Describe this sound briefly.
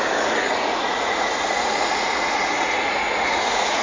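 Pressure washer running and a foam cannon spraying a steady, hissing jet of foam.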